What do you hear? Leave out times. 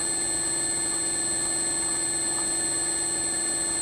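Slotting head on a Bridgeport milling machine running steadily, its motor giving a constant whine of several fixed tones while the ram strokes the cutter up and down, cutting a keyway in a steel motor coupler.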